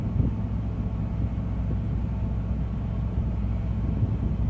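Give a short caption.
An engine running steadily with a low rumble and hum.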